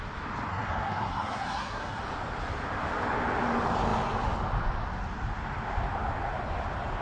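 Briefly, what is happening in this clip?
Cars passing on the road alongside, several in turn, each swelling and fading, over a steady low rumble.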